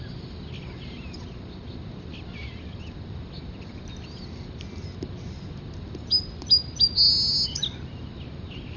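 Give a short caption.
Small songbirds chirping faintly.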